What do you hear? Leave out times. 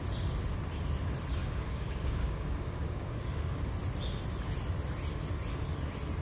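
Shallow forest stream flowing, a steady rush of water, with a few short high chirps scattered through it.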